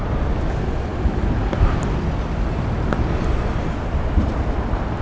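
Longboard wheels rolling over asphalt: a steady low rumble with a few light clicks, mixed with city traffic noise.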